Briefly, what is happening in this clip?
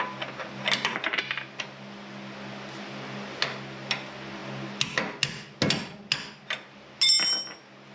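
Hand tools knocking and clinking on metal while working the seized bolt out of a rusted lower control arm.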